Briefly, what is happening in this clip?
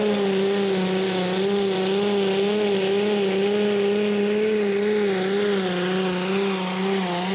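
Minneapolis-Moline Pro Stock pulling tractor's turbocharged diesel engine running flat out under load as it drags a weight-transfer sled, its pitch wobbling slightly.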